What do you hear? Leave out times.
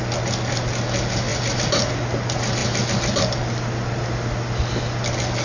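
Industrial lockstitch sewing machine stitching a jacket sleeve into its armhole in short, slow runs: stretches of rapid light clicking from the needle and feed over a steady low hum.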